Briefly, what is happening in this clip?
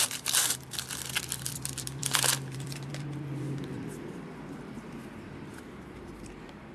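Foil wrapper of a Panini Prestige basketball card pack crinkling and tearing as it is opened by hand.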